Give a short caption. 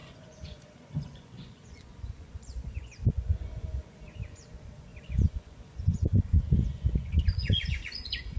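Wild birds calling with short high chirps and trills, on and off.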